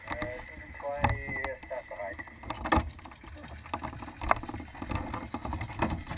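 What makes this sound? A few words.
glider landing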